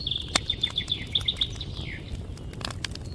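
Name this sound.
bird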